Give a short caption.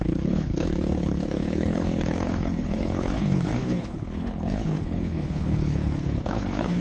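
Motocross dirt bike engine revving up and down as the rider works the throttle around the track, pitch rising on the straights and dropping into the turns, heard from a camera mounted on the bike or rider.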